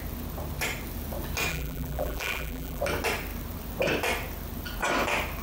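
Domestic cat retching before throwing up: a run of short hacking heaves about every three quarters of a second, growing louder, with the loudest heaves near the end.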